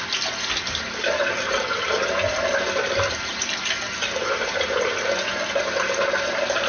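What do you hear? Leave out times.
Bathroom tap running into a sink while water is splashed onto the face with the hands, rinsing off shaving lather after a shave.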